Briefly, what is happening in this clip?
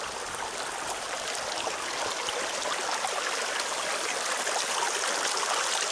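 A shallow spring-fed brook trickling over small rocks and through grass, a steady rushing that slowly grows louder.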